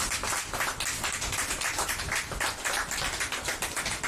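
A small group of people clapping, with quick, uneven hand claps that run together.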